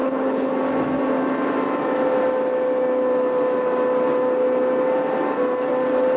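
Tug's engine running steadily under way, a constant droning hum with one strong steady tone and its overtones, heard on board.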